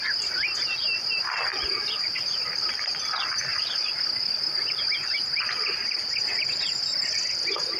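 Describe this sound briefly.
Crickets and cicadas chirping in a steady, high-pitched field chorus with a gentle pulse. Scattered quick bird chirps come and go over it.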